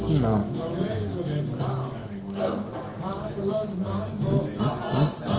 Budapest, Palotanegyed, Magyarország - Prága kávézó
Baross u., Hungary, 19 April